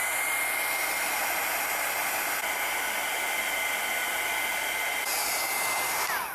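Close To My Heart embossing heat tool blowing hot air to melt embossing powder: a steady rush of air with a high fan whine. It starts up right away and, near the end, is switched off, the whine falling in pitch as the fan winds down.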